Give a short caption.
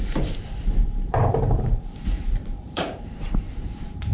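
One-handed ratcheting bar clamp being tightened on the glued boards.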